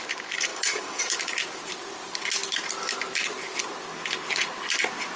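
Small hard-plastic clicks and rubbing, irregular and scattered: a toy missile being pushed and twisted into a small spring-loaded plastic launcher, trying to get it to latch.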